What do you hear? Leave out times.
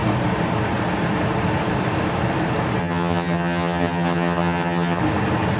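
Steady whirring hum of a kitchen fan, with a few faint clinks of utensils against a pot or bowl.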